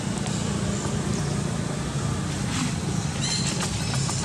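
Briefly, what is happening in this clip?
Outdoor forest ambience.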